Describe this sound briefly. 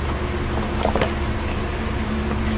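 Cardboard inserts of a tablet box being lifted and handled, giving a few light taps and clicks.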